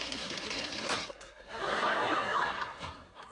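Studio audience laughing, a dense swell of laughter that builds a little under two seconds in.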